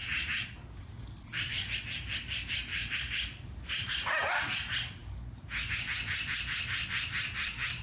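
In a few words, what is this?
magpie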